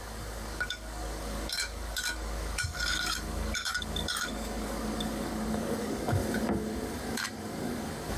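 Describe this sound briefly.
Scattered clinks and taps of a utensil on a ceramic plate as sliced onion and tomato are added onto blanched seaweed, over a steady low hum.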